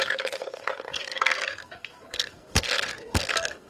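Hammer driving nails into a thin wooden board: sharp knocks about 0.6 s apart in the second half, after a couple of seconds of clatter from handling the board.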